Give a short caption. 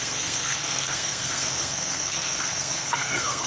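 Steady high-pitched drone of insects.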